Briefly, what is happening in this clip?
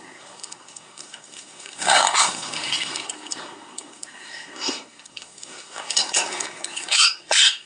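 Parrots, a sun conure among them, bathing in a shallow glass dish bird bath: repeated bursts of splashing as they flap and shake their wings in the water.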